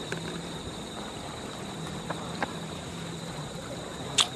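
Outdoor background ambience: a steady hiss with a constant high whine, a few faint ticks and one sharp click near the end.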